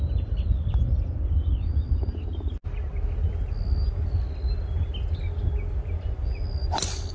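A driver club striking a golf ball off the tee: one sharp crack about six and a half seconds in. Small birds chirp throughout over a steady low rumble of wind on the microphone.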